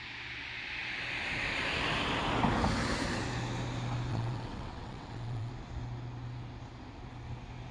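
A road vehicle passing close by, its noise swelling to a peak about two and a half seconds in and then fading, with wind on the microphone and a low steady hum underneath.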